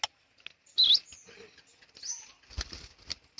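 Rose-ringed parakeet giving one loud, harsh screech about half a second in, with shorter high chirps and clicks around it. Soft low thumps and rustling come near the end as the bird moves about.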